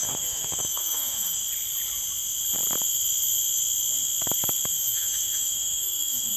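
Steady high-pitched drone of an insect chorus from the forest, with a few faint clicks.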